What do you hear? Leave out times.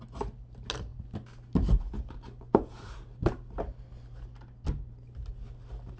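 A cardboard trading-card box being handled and opened by hand on a table: scattered knocks and thumps.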